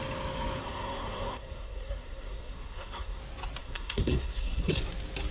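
Light clicks and taps of clear plastic cutlery, a spoon and fork, being handled, the two loudest clacks about three and a half and four and a half seconds in. Before them a steady electrical hum cuts off about one and a half seconds in.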